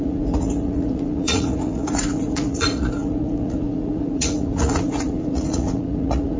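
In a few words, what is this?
tongs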